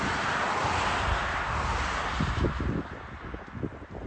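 Wind rumbling on the microphone over a steady rushing noise, which dies down about three seconds in.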